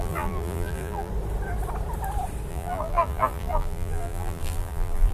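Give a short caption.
Domestic turkey toms gobbling.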